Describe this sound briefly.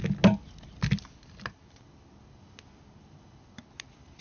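Bars of soap being cut with knife blades.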